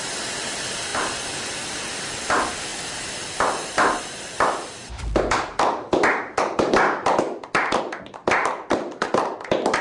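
A slow clap by a small group of men over a steady hiss. Single claps land a second or more apart at first, then from about five seconds in they quicken into steady clapping, several claps a second.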